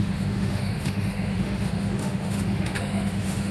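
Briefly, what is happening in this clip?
Steady low engine drone, holding an even pitch throughout.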